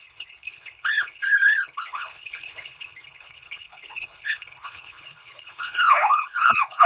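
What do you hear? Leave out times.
A pack of beagles baying while hunting rabbit.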